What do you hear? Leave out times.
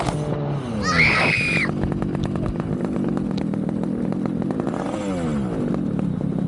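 Air Conception Tornado 280 paramotor engine running in flight, its note swinging down and up rather than holding steady.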